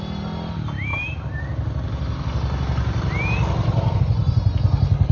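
A motorcycle engine running with a low, rapid putter, growing steadily louder as it approaches. A few short rising whistles sound above it.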